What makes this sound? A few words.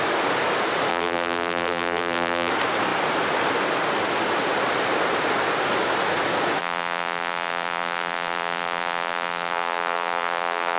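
river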